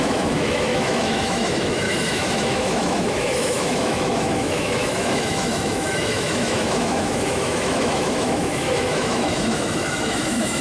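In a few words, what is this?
level crossing alarm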